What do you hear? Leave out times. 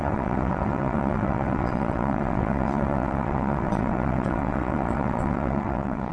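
Airbus A380 cabin noise in flight: a steady, low rushing hum of airflow and engines.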